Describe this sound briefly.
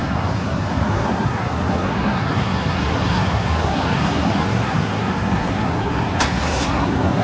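Road traffic: a steady hum of passing cars.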